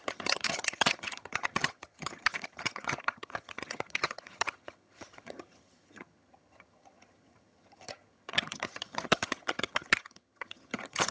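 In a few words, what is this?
plastic bag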